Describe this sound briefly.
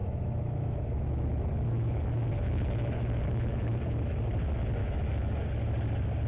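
Diesel-electric locomotives at the head of a BNSF freight train, their engines rumbling and growing steadily louder as the train approaches.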